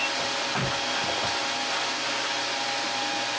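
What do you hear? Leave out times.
Steady whoosh and hum of a running fan, with scattered light clicks and knocks as metal parts are handled.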